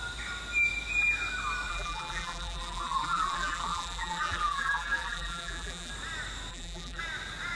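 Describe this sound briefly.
Birds calling.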